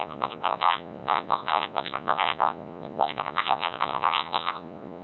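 Typing on a computer keyboard: quick runs of keystrokes with two short pauses, heard over a narrow-band webinar audio link.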